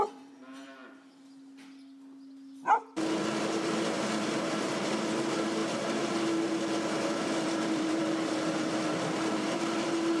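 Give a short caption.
A dog barking in short, sharp barks at irregular intervals, about eighteen times, over the faint, steady hum of an automatic manure scraper robot's motor, which drops out now and then.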